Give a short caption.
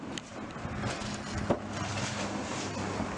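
John Deere excavator demolishing a brick building: its diesel engine runs under the work while timber and brick debris knock and crash.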